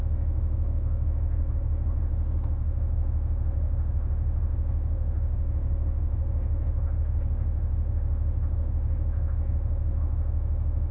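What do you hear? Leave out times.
Steady low drone of a KiHa 48 diesel railcar's engine heard on board, with a steady mid-pitched tone above it and a few faint scattered clicks.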